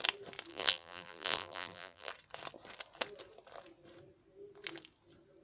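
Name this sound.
slime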